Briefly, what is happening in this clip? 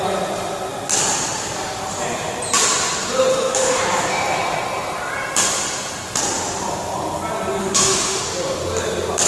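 A badminton rally.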